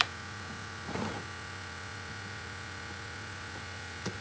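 Hot air rework station's blower running with a steady hum, with a sharp click about a quarter second in and another near the end.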